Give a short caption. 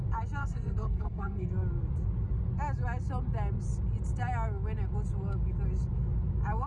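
Car cabin noise at motorway speed.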